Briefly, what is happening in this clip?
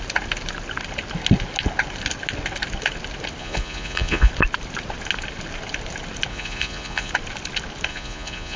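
Water recorded underwater.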